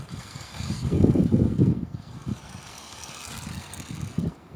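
A battery-powered remote-control toy car whirs as it drives across a hard sports-court surface. Under it runs a low, uneven rumble, loudest about a second in.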